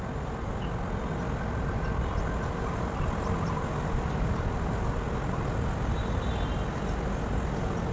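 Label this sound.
metal parts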